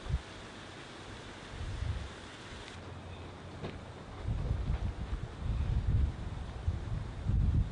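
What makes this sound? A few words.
wind noise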